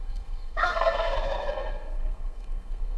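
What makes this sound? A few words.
turkey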